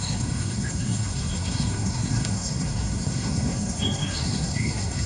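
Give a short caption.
Rural field ambience: birds chirping and giving rapid chattering trills over a steady high-pitched hum and a low steady background noise.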